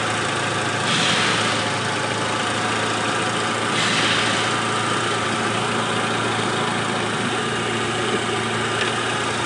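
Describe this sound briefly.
Renault Scenic's 1.6-litre K4M 16-valve four-cylinder petrol engine idling steadily.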